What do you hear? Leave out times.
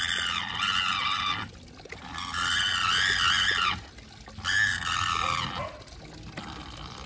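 Piglet squealing during a bath.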